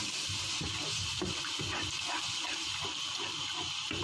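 Biryani masala with yogurt sizzling steadily in a metal pot as it is stirred with a spatula, with scattered light scrapes and taps of the spatula against the pot.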